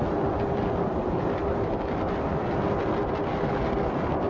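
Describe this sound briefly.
Steady road and tyre noise of a car driving at highway speed, with a constant hum underneath.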